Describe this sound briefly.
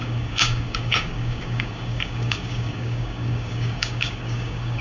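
Scattered small metallic clicks and taps from the parts of an opened Daiwa BG90 spinning reel being worked by hand, a stuck internal part tight with dried-up grease being pushed back and forth.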